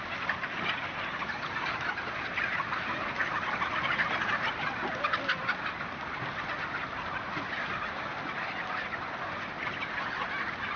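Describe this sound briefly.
A large flock of chickens clucking and calling all at once, a dense crowd of overlapping calls.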